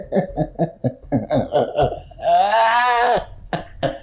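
A man laughing hard: a quick run of short breathy bursts, then one long pitched cry of laughter that rises and falls, lasting about a second from roughly two and a half seconds in, then short bursts again.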